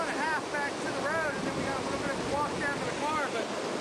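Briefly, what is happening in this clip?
A rocky mountain stream rushing over boulders in a steady, loud flow, with a man's voice talking over it.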